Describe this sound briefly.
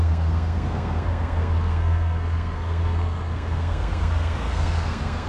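City street traffic: motor vehicles running and passing, with a constant low rumble.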